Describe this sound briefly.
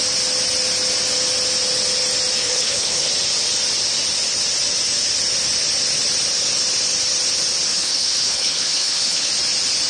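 Multiblade block cutter's diamond saw blades cutting a granite block under water spray: a loud, steady, high-pitched screech over a hiss.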